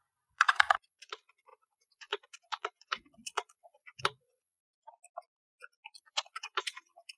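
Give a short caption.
Fast typing on mechanical keyboards: brisk, loud key clicks for the first part, which includes a Rakk Lam-Ang Pro with Gateron Milky Yellow switches.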